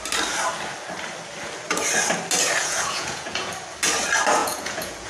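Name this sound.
stirring pan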